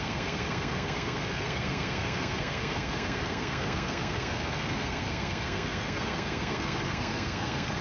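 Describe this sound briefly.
Helicopter in flight, heard from inside the cabin: loud, steady rotor and turbine engine noise with a faint high whine running under it.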